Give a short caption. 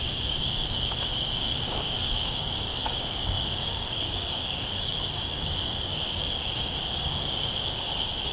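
A steady high-pitched insect-like drone that never breaks.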